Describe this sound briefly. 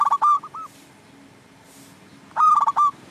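Zebra dove (perkutut) cooing over and over.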